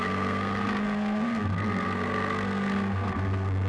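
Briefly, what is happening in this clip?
Suzuki Hayabusa 1300 inline-four motorcycle engine in a race car, heard onboard, running loud at high revs under acceleration out of a corner.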